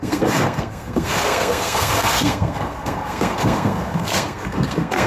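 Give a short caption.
Cardboard shipping box being ripped open: packing tape torn off and cardboard flaps pulled and folded back, with scattered rustles and knocks.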